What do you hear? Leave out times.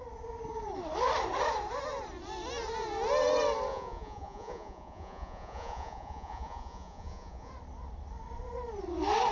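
OFM Hyper 330 racing quadcopter's motors and propellers whining, swooping up and down in pitch as it accelerates and brakes.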